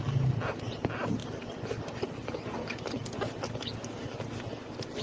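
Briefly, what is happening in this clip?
Newborn puppies nursing.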